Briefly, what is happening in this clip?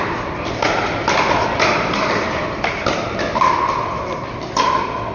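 Pickleball paddles striking a hard plastic ball during a rally.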